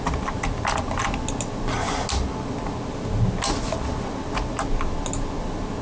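Irregular clicks and taps from a computer keyboard and mouse, over a steady hiss. Two of the clicks, about a second apart near the middle, are louder.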